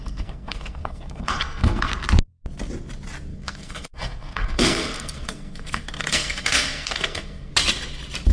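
Thin disposable plastic cup being cut and peeled off a cured silicone rubber mold: irregular crinkling, cracking and tearing of the plastic, with scraping rasps and sharp clicks. The sound cuts out abruptly twice.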